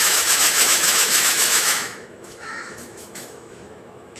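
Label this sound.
sieve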